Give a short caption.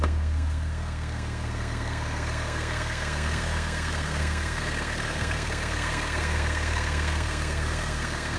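Fiat Punto 2's 1.2-litre eight-valve four-cylinder petrol engine (188A4000) idling.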